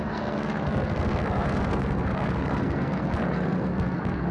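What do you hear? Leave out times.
Radial-engine propeller warplanes flying a low pass, with a steady, loud engine drone.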